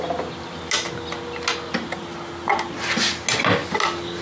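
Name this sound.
hand tools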